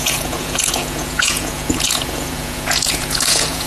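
A person chewing and biting a samosa: its crisp fried pastry crunching in about six short, irregular bursts. The loudest crunch comes a little past three seconds in.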